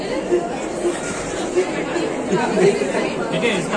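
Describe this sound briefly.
Crowd chatter: many people talking at once, overlapping and indistinct, at a steady level.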